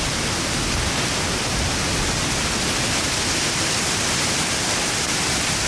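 Steady, even hiss with a brief low thump right at the start.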